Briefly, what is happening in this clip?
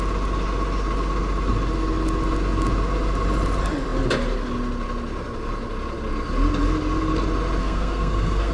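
Garbage truck engine running down the street, a steady low rumble with a thin steady tone above it.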